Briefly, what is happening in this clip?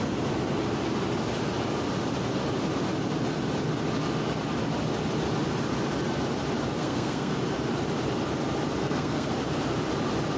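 Loud, steady machinery din in the engine room of an LNG carrier with dual-fuel diesel-electric propulsion: running machinery blends into one dense hum with a few faint, steady whining tones.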